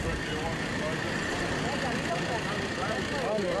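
Several people talking over one another, the voices thickening in the second half, over a steady machine hum with a thin high whine.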